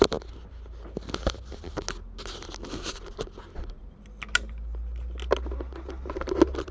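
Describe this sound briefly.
Scraping, scratching and clicking handling noise from the camera being moved about, over a low rumble.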